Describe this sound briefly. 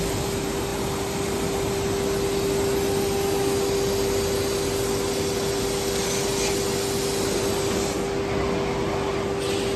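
Automatic circular sanding machine running: a steady machine hum with one constant tone under an abrasive hiss.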